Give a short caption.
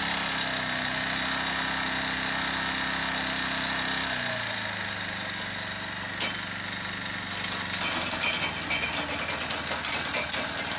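Kubota Midy TMA300 mini tiller's 2.4-horsepower engine catching and running, first at low speed.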